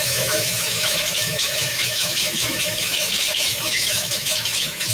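Kitchen sink tap turned on suddenly and running steadily, water splashing into the sink as a dirty fork is rinsed.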